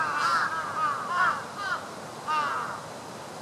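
A bird calling over and over, a run of short calls about two a second that stops a little before three seconds in.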